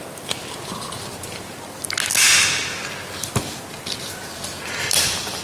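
Sticker sheets and paper handled on a craft table: a short rustle, like a sticker being peeled off its backing, a little over two seconds in, with a few small sharp clicks and taps between.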